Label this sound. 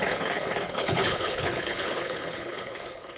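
beer can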